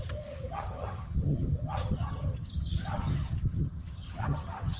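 An animal's short, repeated calls in two quick runs, with a few higher chirps later on.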